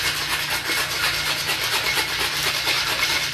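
Ice cubes rattling inside a stainless-steel cocktail shaker shaken hard, a rapid steady churning that stops shortly before the end, chilling the drink.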